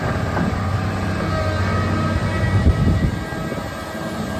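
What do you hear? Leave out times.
Komatsu PC600LC-8 crawler excavator's six-cylinder diesel engine running steadily under hydraulic load as the upper structure slews and the raised boom and bucket move.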